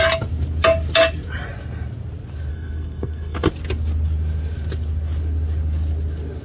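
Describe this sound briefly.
A steel tire iron clinking and scraping against the steel wheel rim of a Farmall Super A as the stuck tire bead is pried over the rim. Sharp metallic clicks and knocks come at irregular intervals.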